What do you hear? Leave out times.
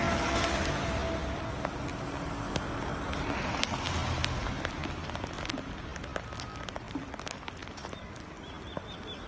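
Two road vehicles passing close on wet tarmac, tyres hissing on the wet road.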